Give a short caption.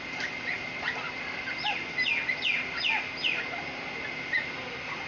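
Francolin chicks peeping.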